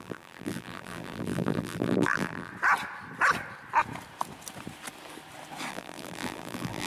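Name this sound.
dog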